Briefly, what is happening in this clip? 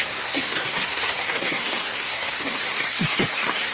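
Steady splashing of a small fountain's water jet, spouting from a bronze toad's mouth and falling onto the cobbled paving.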